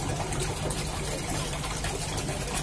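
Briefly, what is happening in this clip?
Aquarium aeration: a steady stream of air bubbles from an airstone rising and breaking at the water surface with a continuous trickling, fizzing sound and small pops, over a steady low hum.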